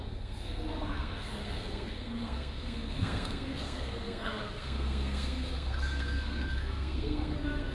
In the lobby of the train station